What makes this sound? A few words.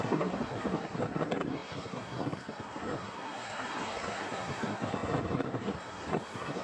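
jet engine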